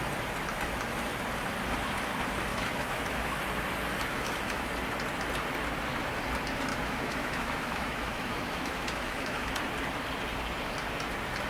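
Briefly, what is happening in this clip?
HO scale model freight train rolling along the track: a steady rushing noise with many small scattered clicks of the wheels on the rails.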